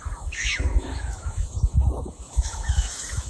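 A bird calling a few times in the bush, over irregular soft low thumps and rustles close by, the loudest about two seconds in.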